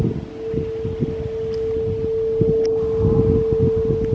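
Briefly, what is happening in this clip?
A singing bowl holding one steady, pure ringing tone.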